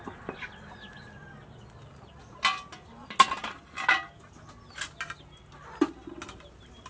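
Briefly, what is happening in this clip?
Chickens clucking, with scattered sharp knocks of a utensil against the cooking pot.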